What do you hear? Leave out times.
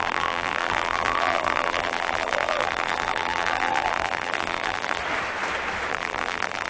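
A concert-hall audience and orchestra applauding steadily at length, with voices calling out over the clapping.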